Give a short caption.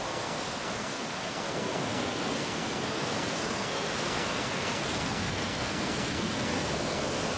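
Ocean surf breaking and washing up over rocks and sand, a steady rush of water that swells and eases as each wave comes in.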